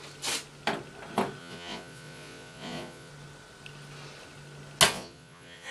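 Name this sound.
eggshell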